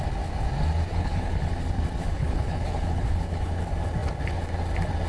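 Outboard motor of an inflatable coach boat running steadily, a low even hum, under wind and water noise.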